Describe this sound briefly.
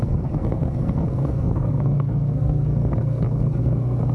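Royal Enfield Himalayan 450's single-cylinder engine running steadily on the road, its pitch rising and falling a little with the throttle.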